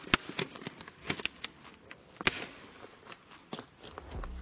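Scattered sharp cracks of firecrackers and fireworks going off at irregular intervals, the loudest about one second and two seconds in.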